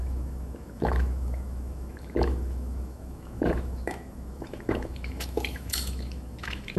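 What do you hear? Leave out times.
A person gulping a drink from a plastic mug.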